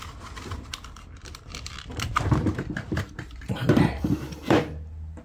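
Plastic power-supply connectors and a power supply tester being unplugged and handled, with cables rustling against the metal case: irregular clicks and rattles, and one sharp click near the end.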